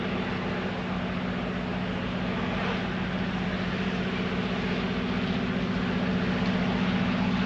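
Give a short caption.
The diesel engines of a rotary snowplow train run with a steady low drone under a dense rushing noise as it blows snow aside. The sound grows slowly louder.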